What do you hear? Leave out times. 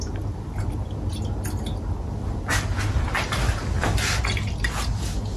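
Antifreeze coolant poured from a plastic jug into a car's coolant expansion tank while topping it up.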